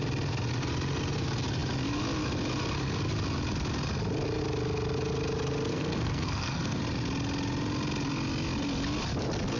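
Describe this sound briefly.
Off-road quad bike engine running while riding a dirt trail, its pitch repeatedly rising and falling with the throttle over a steady low drone.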